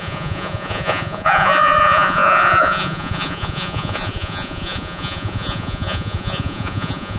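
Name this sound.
rooster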